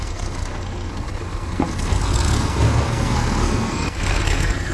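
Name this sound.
tractor engine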